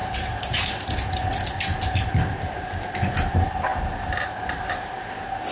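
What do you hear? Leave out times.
A chihuahua's claws clicking and scrabbling as it pounces on a stuffed toy.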